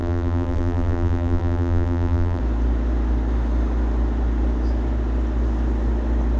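Steady low hum and hiss of background noise, even throughout, with no distinct knocks, crackles or other events.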